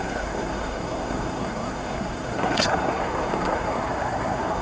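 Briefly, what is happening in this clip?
Distant helicopter droning steadily.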